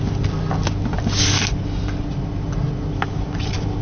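A cat playing with a catnip toy mouse: scattered soft ticks and scuffs of paws, claws and teeth on the toy and the carpet, with one brief, louder rustle about one and a half seconds in.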